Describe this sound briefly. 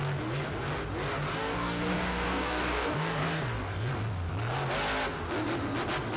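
Monster truck's supercharged V8 revving hard, its pitch rising and falling again and again as the driver works the throttle.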